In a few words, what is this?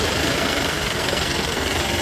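truck engine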